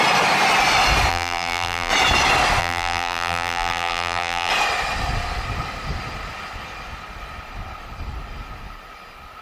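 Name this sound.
freight train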